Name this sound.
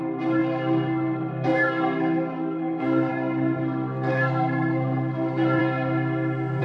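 church bell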